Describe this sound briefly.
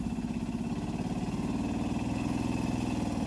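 Auto-rickshaw's small engine running under load as the three-wheeler is pushed through deep mud.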